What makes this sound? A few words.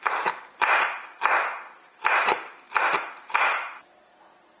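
knife chopping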